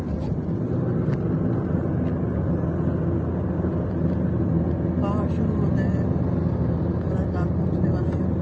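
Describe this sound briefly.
Steady rumble of engine and tyres inside a moving car's cabin at cruising speed.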